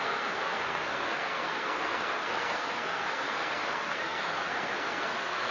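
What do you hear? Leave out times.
Flood Geyser erupting: a steady rush of splashing boiling water and venting steam.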